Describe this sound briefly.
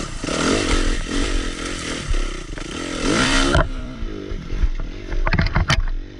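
Suzuki RM-Z250 four-stroke dirt bike engine revving in repeated surges, pitch climbing and dropping, while the bike pushes through brush with branches scraping and clattering against it.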